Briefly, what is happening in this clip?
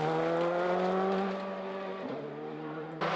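Skoda Fabia R5 rally car's turbocharged four-cylinder engine revving hard, its pitch swinging up and down again and again as the car slides, with tyres squealing.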